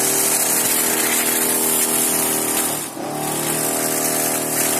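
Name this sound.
brush cutter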